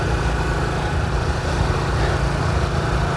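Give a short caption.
A motor vehicle engine running at a steady low hum, with a faint wavering whine above it and a few short light clicks.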